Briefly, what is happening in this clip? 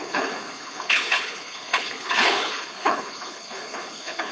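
Macaques scuffling and wrestling on a corrugated metal roof.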